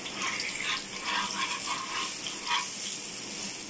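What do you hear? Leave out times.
Pakoras shallow-frying in hot oil on a large tawa: a steady sizzle, with short clicks and scrapes of metal tongs and a spatula as they are turned over.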